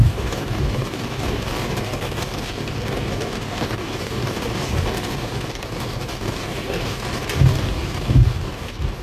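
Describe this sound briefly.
Steady rain falling on a car's windshield and roof, heard from inside the car.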